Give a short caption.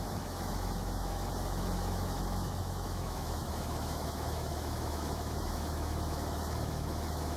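Outboard motor of a boat running steadily.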